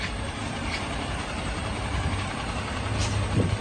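Car-carrier truck's diesel engine running with a steady low hum as the loaded truck pulls away, with a few short hisses.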